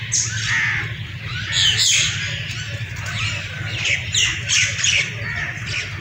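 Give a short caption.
A flock of mynas calling as they feed: a continual run of short harsh calls and squeaky chirps.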